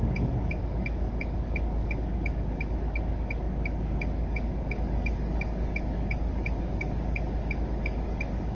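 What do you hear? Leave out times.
Car engine idling with a steady low rumble inside the cabin.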